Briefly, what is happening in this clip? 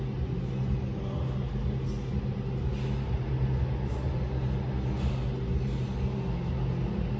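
Steady low mechanical hum with a constant low-pitched drone that does not change in level or pitch.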